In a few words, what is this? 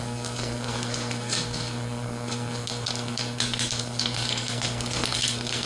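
plastic bag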